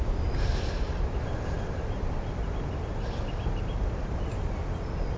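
Wind buffeting the microphone: an uneven low rumble. A brief faint rustle comes about half a second in.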